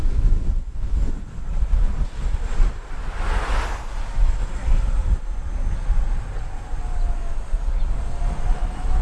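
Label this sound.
wind noise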